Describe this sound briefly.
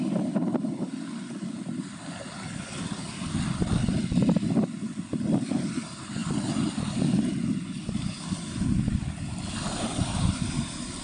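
Wind buffeting the microphone in an uneven, gusting rumble, with a faint hiss above it.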